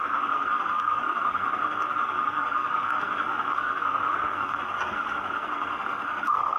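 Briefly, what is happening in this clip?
A boat's inboard engine running steadily, heard muffled.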